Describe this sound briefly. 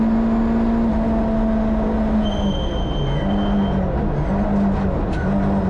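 Lada VFTS rally prototype's Fiat 2-litre twin-cam eight-valve engine heard onboard, driven hard on a stage: revs climb and drop again and again through gear changes.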